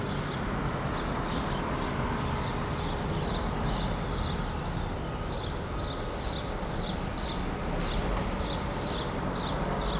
Berlin: Vermessungspunkt Friedelstraße / Maybachufer - Klangvermessung Kreuzkölln ::: 17.05.2011 ::: 18:03
Berlin, Germany